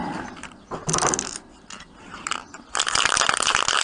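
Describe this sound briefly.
Irregular rubbing and scraping by hand.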